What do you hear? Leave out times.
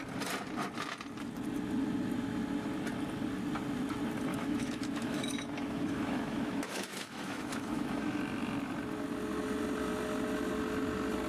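Electric blower fan set on the chimney of a 7¼-inch gauge model steam locomotive, running with a steady hum while it draws the newly lit fire through the boiler.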